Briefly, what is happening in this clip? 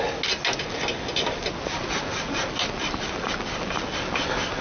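Long engine-mount through-bolt on a Honda CBR1000F being worked out of the frame with locking grips: irregular small metallic clicks and scraping as the bolt is twisted and pulled.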